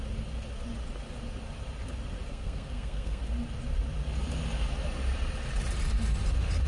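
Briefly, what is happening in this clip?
Car engine idling, heard from inside the cabin while stopped in traffic.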